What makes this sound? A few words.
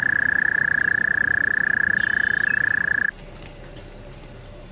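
toad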